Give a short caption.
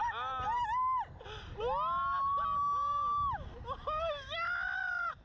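A man and a woman screaming and laughing while being flung on a slingshot ride.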